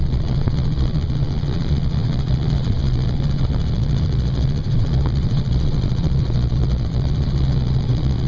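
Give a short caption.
Helicopter in steady flight, heard from inside the doors-off cabin: a constant low drone of engine and rotor mixed with the rush of wind through the open doorways.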